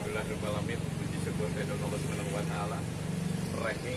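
Low murmur of men's voices over a steady low engine hum from a motorcycle.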